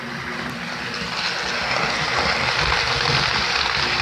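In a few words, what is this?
model train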